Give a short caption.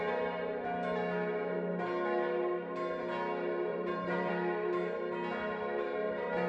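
Church bells ringing together in a full, continuous peal, the strikes overlapping without a break; the tower's bells are tuned to C, B-flat, A-flat and F.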